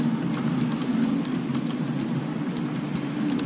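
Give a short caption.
Model train coaches rolling along the track: a steady low rumble with faint, irregular clicks from the wheels.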